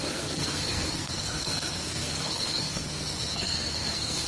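Insects chirping in a steady, high-pitched pulsing chorus, with a few faint ticks.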